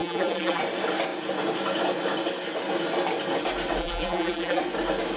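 Loaded freight wagons of a long train, mineral hoppers and grain cars, rolling past close by: a steady rumble with wheels clattering and rattling on the rails.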